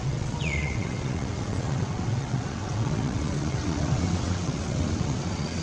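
Steady low rumble of outdoor background noise, like distant road traffic, with a short high chirp falling in pitch about half a second in.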